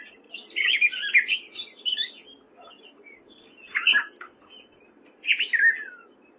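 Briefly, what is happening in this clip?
Gray catbird singing: a long, rambling string of short, varied squeaky and whistled phrases with brief gaps, broken up by several fast, stuttering runs of repeated notes.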